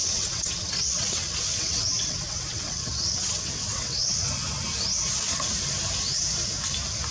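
Forest ambience: a short, high, rising chirp repeated about once a second, with a single sharp click near the start.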